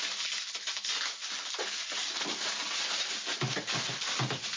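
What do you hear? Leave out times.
Plastic bubble wrap crinkling and crackling as it is handled and pulled off a wrapped case, a dense, continuous run of small crackles.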